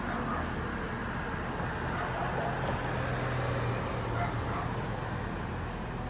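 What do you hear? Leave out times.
Steady street traffic noise: idling vehicles with a constant low hum and cars driving past, with faint distant voices.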